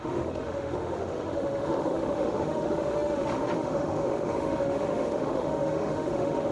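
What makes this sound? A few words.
diesel engine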